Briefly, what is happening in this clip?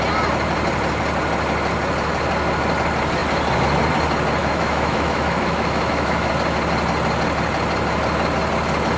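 Diesel engines of a combine harvester and a semi-truck running while the combine augers grain into the truck.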